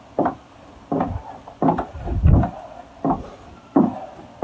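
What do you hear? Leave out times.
Feet landing on wooden decking during jump lunges.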